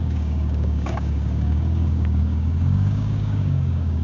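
Engine of a modified off-road SUV running steadily at low revs as it crawls over rough ground. There is a single sharp knock about a second in.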